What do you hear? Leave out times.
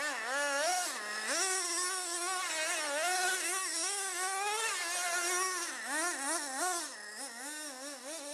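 Traxxas Revo's 2.5 cc two-stroke nitro engine revving up and down with quick, repeated blips of throttle.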